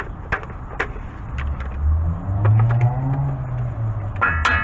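Metal tools and parts being handled: a few sharp clicks, then near the end a quick run of about half a dozen loud, ringing metallic taps. A low hum swells and fades in the middle.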